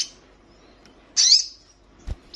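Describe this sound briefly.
Olive-backed sunbird singing.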